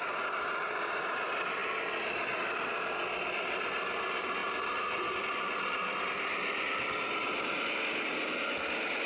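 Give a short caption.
The onboard sound systems of a pair of HO scale Broadway Limited Imports GE AC6000CW model diesel locomotives, playing the steady running of their sixteen-cylinder turbo diesel engines through the models' small speakers.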